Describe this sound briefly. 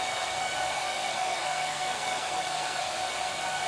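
Cooling fans of an HPE ProLiant DL380p Gen8 rack server running fast during its power-on self-test: a steady rushing of air with a constant whine. This is the slow boot-up after a RAM change, which the owner puts down to the memory being repopulated.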